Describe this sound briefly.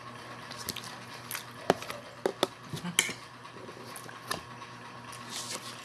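Milk tea being sipped through a straw from a plastic cup, with small clicks and taps of the cup and straw.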